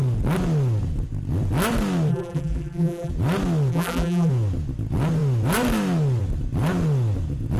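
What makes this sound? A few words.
motorcycle exhaust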